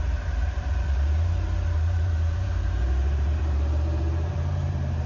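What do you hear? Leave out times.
LS V8 engine of a rock-crawling race Jeep, heard from inside the cab, running low and loud as it crawls over slickrock.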